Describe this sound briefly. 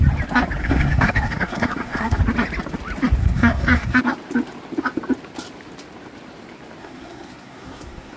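A flock of domestic ducks quacking loudly together as they crowd round to be fed.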